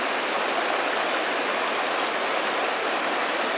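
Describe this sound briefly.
Shallow stony river running.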